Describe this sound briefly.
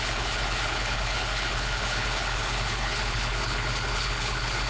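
Steady low electrical hum under an even hiss, unchanging throughout, with no train sounds: the background noise of the home-movie transfer.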